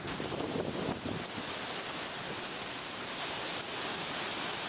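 Steady rush of water pouring through the gates of a canal lock's water-control structure, with wind buffeting the microphone, most in the first second or so.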